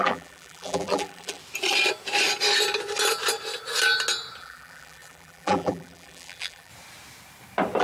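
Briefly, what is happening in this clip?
Camp cookware being handled: scattered clinks and knocks of pots, lids and utensils.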